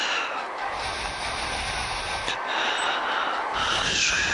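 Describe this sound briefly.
Yamaha MT-09's three-cylinder engine running under way, heard with heavy wind rush and buffeting over the microphone. The engine note rises and falls several times, with brief dips in between.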